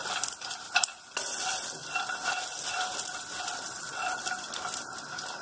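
Cashews and ginger stir-frying in oil in a nonstick pan, sizzling while a silicone spatula scrapes and turns them. There are a few light clicks, and the sound drops out briefly about a second in.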